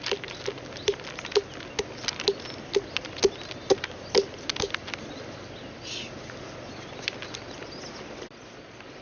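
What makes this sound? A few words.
pumpkin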